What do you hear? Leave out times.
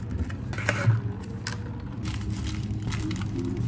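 Scattered sharp clicks, taps and light crinkling of hands working at a café counter, handling plastic drink cups and a paper cake box, over a low steady hum.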